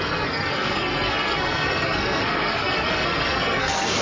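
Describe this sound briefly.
Hail and rain pelting down in a dense, steady hiss.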